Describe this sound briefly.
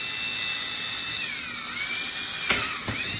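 Cordless drill boring a hole through a sheet of plexiglass.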